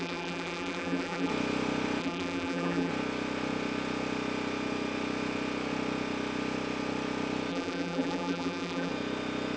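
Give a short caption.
Champion 3800-watt dual-fuel portable generator's 224cc single-cylinder engine running steadily under a light load from a small fan.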